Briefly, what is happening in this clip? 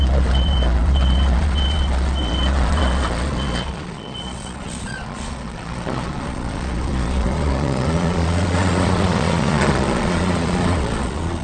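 Volvo A30D articulated dump truck's six-cylinder diesel engine running as the truck drives and manoeuvres.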